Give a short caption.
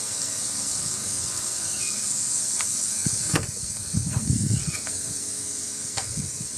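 A vehicle's driver door is opened.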